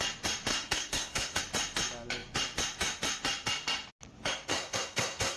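Hammer tapping gently and quickly on a Hero Splendor Plus engine's crankcase half, about four blows a second, driving the case half down until it seats on the other half. There is a short break about four seconds in.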